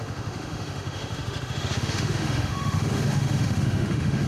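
Motorcycle engines idling with a rapid, steady low putter, growing louder about three seconds in as a motorbike with a sidecar rides up close.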